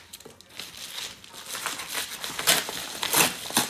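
Paper mailer envelope crinkling and rustling as it is handled and pulled open, with several sharp crackles in the second half.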